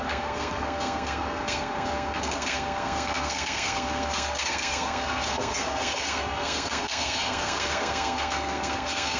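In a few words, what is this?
recycling machine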